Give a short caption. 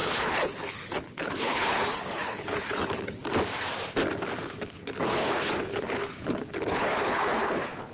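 Handfuls of crumbled concrete grit scooped up and poured back into a heap, a gritty rattling rush of falling granules.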